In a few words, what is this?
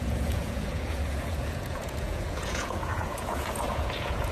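vehicle engine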